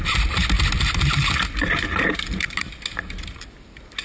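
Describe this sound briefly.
Footsteps crunching in snow and gear rattling as a person runs, in two loud stretches.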